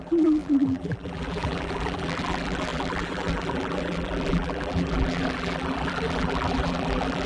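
Small waterfall splashing down a rock cleft, a steady rush of falling water that comes in suddenly about a second in, after a few brief voice sounds.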